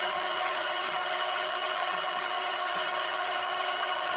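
Homemade screw oil press running under load, pressing sunflower seed: a steady mechanical hum with several held tones from its drive.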